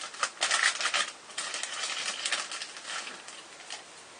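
Clear plastic bag and paper wrapping crinkling and rustling as a small package is unwrapped by hand, in irregular bursts that die down in the last second.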